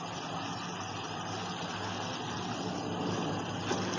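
A steady low mechanical hum with an even hiss over it.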